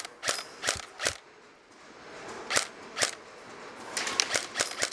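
An M4-style airsoft rifle firing single shots in quick succession, each a sharp snapping click, about half a second apart at first, then a faster cluster of shots near the end.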